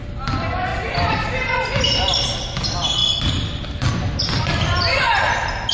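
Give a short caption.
A basketball bouncing on a hardwood gym court during live play, with many scattered knocks, amid players' and coaches' distant voices calling out in a large hall.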